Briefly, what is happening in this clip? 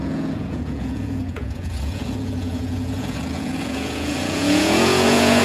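Mud truck engine revving as it drives through a mud bog.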